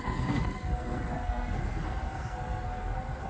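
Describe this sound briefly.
Iveco Stralis side-loader garbage truck running, its engine rumbling with a steady whine from the hydraulics of the lifting arm.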